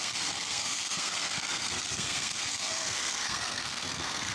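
A fireworks cake firing crackling comets in fans: a steady hiss and crackle of many small pops as the star trails rise.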